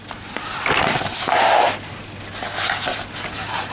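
Paper pages of a booklet being flipped by hand: a rustling sweep lasting about a second and a half, then a few lighter flicks and ticks as the pages settle.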